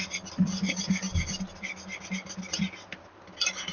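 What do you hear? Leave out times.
Wire whisk beating yogurt with spices and boondi in a stainless steel bowl: rapid, even scraping and clicking strokes of the wires against the bowl.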